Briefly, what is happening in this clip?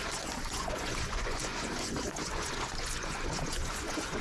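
Wind buffeting the microphone over a kayak on the water, with small clicks and knocks of tackle handling.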